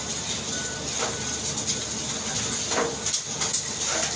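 Steady machine noise with a hiss, with three brief knocks about one, three and four seconds in.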